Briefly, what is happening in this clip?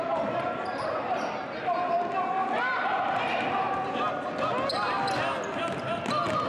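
Basketball bouncing on a gymnasium's wooden floor during play, under many overlapping spectators' voices shouting.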